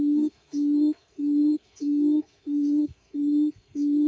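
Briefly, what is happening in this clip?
Recorded quail call played through a speaker as a trapping lure.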